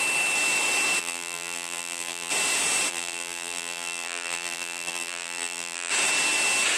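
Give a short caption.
Automatic submerged-arc welding machine running on a steel beam.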